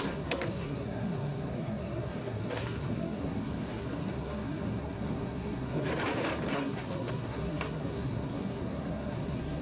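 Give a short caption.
SANY mini excavator's diesel engine running steadily while it digs.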